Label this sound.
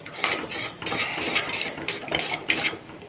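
spoon stirring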